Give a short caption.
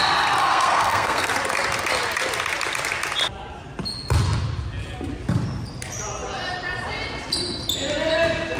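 Volleyball rallies: about a dozen sharp thuds of the ball being hit and striking the hardwood floor, among players' shouts and voices, echoing in a large gymnasium.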